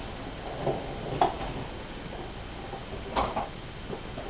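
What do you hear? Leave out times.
Handling noise: a few light clicks and taps, irregularly spaced, over a quiet steady hiss.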